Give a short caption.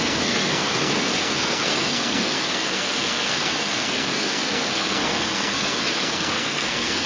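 Torrential rain pouring steadily.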